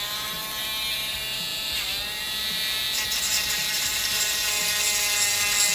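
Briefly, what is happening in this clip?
Small handheld pen-style rotary tool running with a steady whine.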